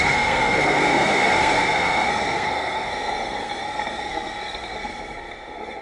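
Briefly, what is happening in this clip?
Steady rolling noise of a container freight train's wagons running past on the rails, joined by a silver electric multiple-unit train passing on a nearer track.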